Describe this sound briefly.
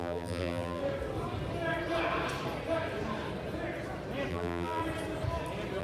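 Indistinct shouting from several voices, coaches and spectators calling out to youth wrestlers, with dull thumps underneath.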